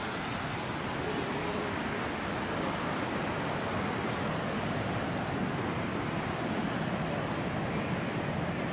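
Steady rushing of water, an even noise that holds the same level without breaks.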